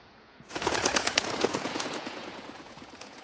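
A flock of birds taking off from power lines: a sudden loud clatter of many wings starting about half a second in, a dense rapid flutter that fades over the next two seconds.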